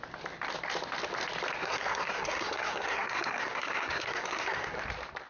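Applause from a group of people: scattered claps that thicken into dense, steady clapping, then cut off abruptly near the end.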